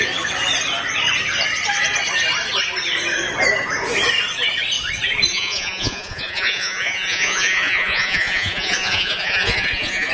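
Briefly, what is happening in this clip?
Several caged white-rumped shamas singing at once: a dense, unbroken tangle of overlapping loud chirps, trills and quick whistled glides.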